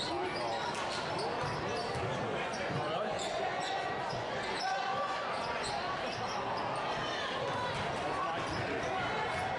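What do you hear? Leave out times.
Spectators' chatter filling a gymnasium during a basketball game, many voices overlapping, with a basketball bouncing on the hardwood court at intervals.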